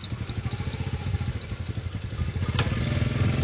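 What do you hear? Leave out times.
A small engine running steadily with a low, pulsing rumble.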